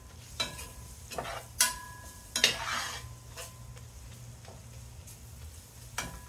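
A metal spoon stirring and scraping chopped onions and peppers with flour in oil in a metal pot, over a low sizzle: the sauté base being thickened with flour. Several scrapes and clinks of the spoon on the pot, the loudest about two and a half seconds in, with a steady low hum underneath.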